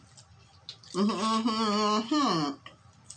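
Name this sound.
voice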